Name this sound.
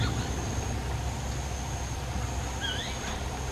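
swing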